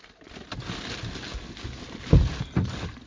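Rustling and handling noises inside a parked car's cabin as people settle into the front seats, with one heavy thump nearly two and a half seconds in and a few lighter knocks after it.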